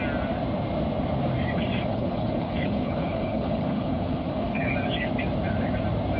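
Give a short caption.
Steady vehicle cabin noise: a constant low rumble and hiss that does not change in pitch. A faint voice talks through a phone held at the ear.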